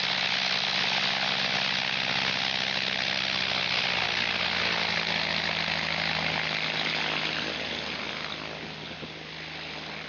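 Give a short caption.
Cessna 172's piston engine and propeller running at taxi power.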